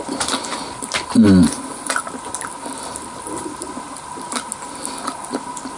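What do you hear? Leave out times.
Scattered soft clicks and small crackles of fingers picking apart a piece of fried chicken, with faint chewing.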